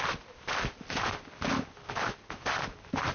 Footsteps Dirt Road 1
Footsteps in dirt.